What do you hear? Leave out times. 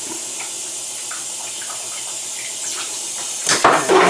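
Water running in a steady hiss over a carbon print in a darkroom sink, washing the unhardened pigment off the print as it is developed in hot water.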